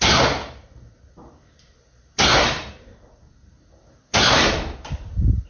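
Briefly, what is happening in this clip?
Hydraulic suspension pump on a 1983 Buick Regal being switched on for its first test after new cylinders were fitted.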